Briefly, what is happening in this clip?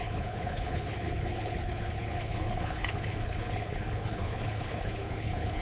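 Steady mechanical hum, engine- or motor-like, with a couple of faint clicks.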